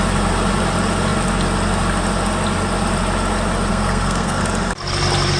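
Mahindra tractor's diesel engine running steadily at a low, even hum. About four and a half seconds in, the sound cuts off abruptly.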